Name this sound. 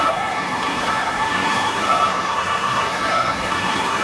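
siren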